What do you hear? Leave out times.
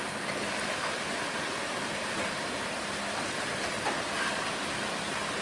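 Railroad tank cars of a freight train rolling past: a steady rumble and hiss of wheels on rail.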